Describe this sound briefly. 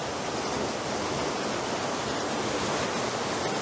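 Water pouring onto a turning overshot water wheel makes a steady loud rush.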